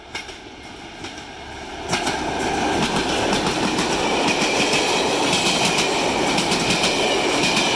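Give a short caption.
Network Rail measurement train, top-and-tailed by two GB Railfreight Class 73 locomotives, approaching and passing.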